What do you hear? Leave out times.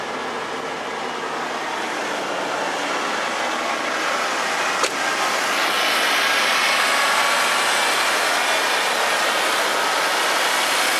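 A 1991 Ford F-150's engine idling steadily, freshly started.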